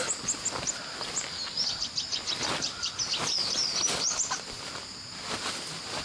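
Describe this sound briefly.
Forest ambience: footsteps and rustling in leafy undergrowth, under a steady high insect drone.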